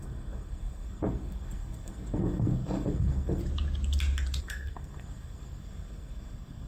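Soft kitchen handling sounds: a few muffled thumps around the middle, then a quick run of light clicks as a silicone pastry brush is worked in a small glass bowl of beaten egg yolk.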